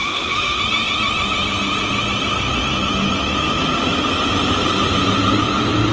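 South Western Railway Class 444 Desiro electric multiple unit pulling away along the line, its traction equipment whining in several steady tones that slowly rise in pitch as it gathers speed, over the rumble of wheels on rail.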